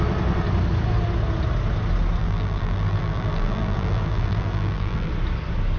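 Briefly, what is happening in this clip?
Semi-truck diesel engine running at low speed, heard from inside the cab.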